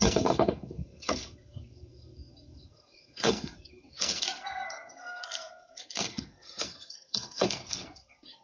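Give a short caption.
Large knife chopping through a ripe jackfruit, the blade knocking on the wooden table beneath: about six sharp, irregular knocks.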